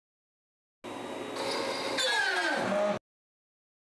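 A 1.2 kW CNC router spindle running at 18,000 RPM, cutting wood with a 1/4-inch two-flute upcut end mill at half-inch depth. Partway through, after a sharp click, its whine falls steadily in pitch as the spindle bogs down under the load: the spindle failing the cut. The sound starts and stops abruptly.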